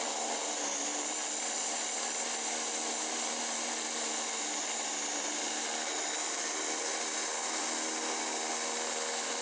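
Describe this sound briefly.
Small electric blender with a top-mounted motor running steadily, its blade chopping carrots, celery, tomato and cucumber in water into a thick vegetable drink.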